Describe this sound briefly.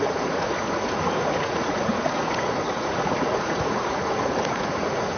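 Insects calling in one steady high tone over a constant background hiss.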